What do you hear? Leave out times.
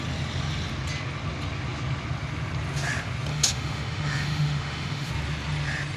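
A low steady hum with a few light clicks.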